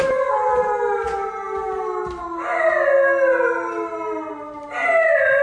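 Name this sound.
dog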